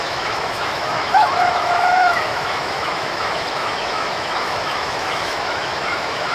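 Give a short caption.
Farm fowl calling now and then over a steady outdoor hiss.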